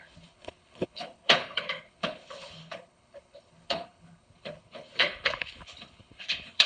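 Irregular sharp clicks and taps of a screwdriver working at screws under a photocopier's plastic control panel, about ten knocks of metal on metal and plastic.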